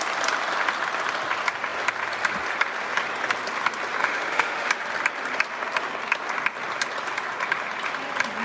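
A small seated audience applauding steadily, with single sharp claps standing out from the patter.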